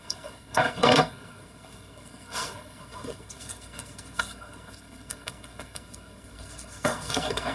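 Handling of a makeup compact and sponge: two sharp clacks about half a second in, then faint taps and a soft rustle near the end.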